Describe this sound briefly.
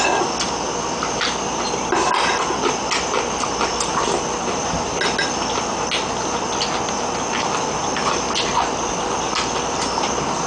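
Spoon and fork clinking against a soup bowl and plate as someone eats: irregular light clicks.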